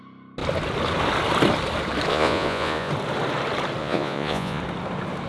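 Wind buffeting the microphone over open water, with small splashes and water noise; after a moment's quiet at the start it sets in suddenly, and a steady low motor hum joins near the end.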